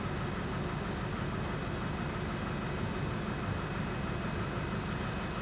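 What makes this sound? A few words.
bus engine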